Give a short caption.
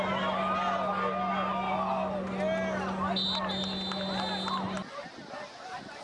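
Game sound from a high school football field: shouting from crowd and players rises and falls over a steady electrical hum.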